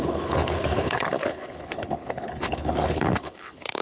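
Longboard wheels rolling over a concrete sidewalk: a steady low rumble with several sharp clicks. The rolling stops a little before the end, followed by a few loud knocks.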